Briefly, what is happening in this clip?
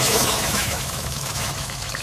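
Beef curry frying gently in oil in a metal pot, with a steady sizzle and a wooden spatula stirring through the thick masala as poppy seed paste is mixed in. The oil is separating from the masala, the bhunai stage of the cooking.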